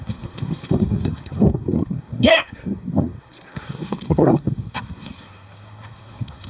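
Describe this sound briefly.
Siberian husky vocalizing in play: a run of short growls and grunts.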